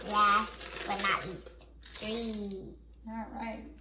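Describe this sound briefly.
Voices talking on and off, a child's among them, with clinks and rattles of chocolate chips being tipped from a plastic measuring cup into a stainless steel mixing bowl.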